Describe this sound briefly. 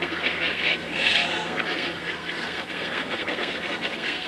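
Caspian tern colony calling: many harsh calls overlapping without a break.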